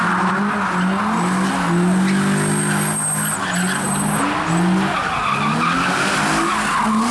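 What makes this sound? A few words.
car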